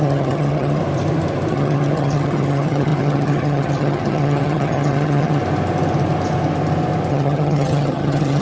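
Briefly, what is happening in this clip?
Steady hum of marine diesel engines from a tugboat working at the stern of a tanker, a low drone with a faint held tone above it that does not change.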